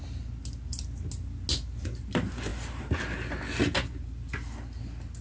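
Plastic Lego pieces clicking as they are handled and fitted together: a few scattered sharp clicks, the loudest about one and a half seconds in.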